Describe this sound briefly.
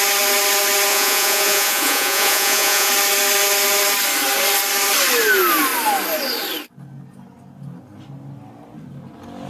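Homemade table saw running steadily at full speed with a high whir.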